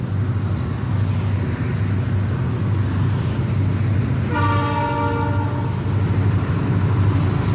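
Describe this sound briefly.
Canadian Pacific SD60 diesel locomotives approaching under power: a steady low engine rumble that grows slowly louder.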